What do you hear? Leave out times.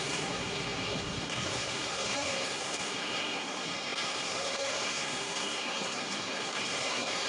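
Paper-handling production line with a feeder, conveyor belts and a book turntable running.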